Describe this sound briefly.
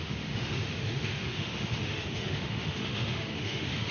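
Freight train of covered goods wagons rolling past at close range, wheels clattering over the rails.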